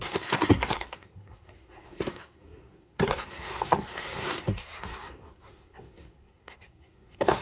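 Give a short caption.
Packaging being handled in a cardboard box: paperboard product boxes and bubble wrap rustling and crinkling, with a few light knocks.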